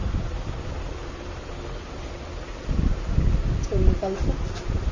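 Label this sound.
handling noise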